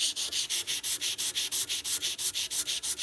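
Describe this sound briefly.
A hand file rasping on the steel blade tip of an old ratchet screwdriver. After a quiet pause come a few single strokes.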